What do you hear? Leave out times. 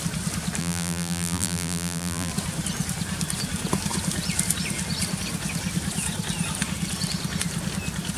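A steady, low, rapidly pulsing throb of an engine running, with faint small-bird chirps over it.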